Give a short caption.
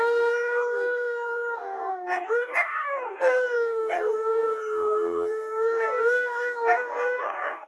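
Two large dogs, one an Alaskan malamute, howling together in long held notes that often overlap, with short breaks for breath.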